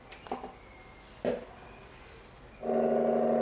kasinsky CAVALI3 improvvisazione per chitarra elettrica, voce di bimbo, cane, moto